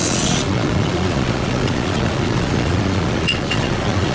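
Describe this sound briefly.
Small ceramic dipping-sauce bowls handled on a tabletop.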